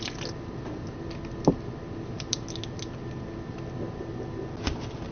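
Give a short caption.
Kitchen food-preparation handling sounds.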